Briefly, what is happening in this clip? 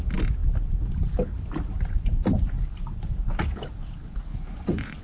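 Water lapping against the hull of a small drifting boat, with a low rumble of wind on the microphone and scattered sharp knocks.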